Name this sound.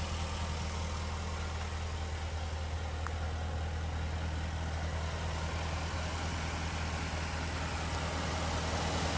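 car engine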